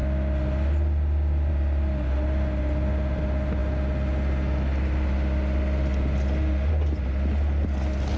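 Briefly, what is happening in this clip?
Yanmar B50 mini excavator's diesel engine running steadily under working load as the machine digs out a tree stump and pushes the tree over.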